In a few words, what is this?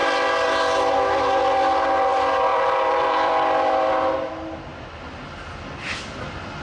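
train horn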